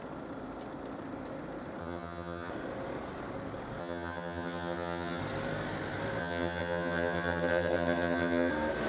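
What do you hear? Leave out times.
Road traffic pulling away across a level crossing as the barriers lift.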